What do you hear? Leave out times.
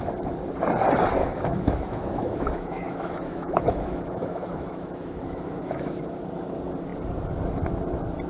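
Boat engine idling with a steady low hum.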